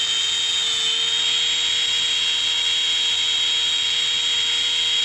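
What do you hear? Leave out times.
Hand hacksaw rasping through cast aluminum in several short stretches.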